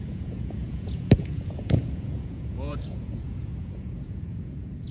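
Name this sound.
football kick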